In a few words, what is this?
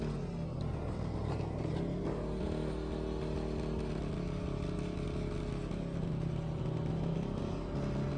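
motorcycle engine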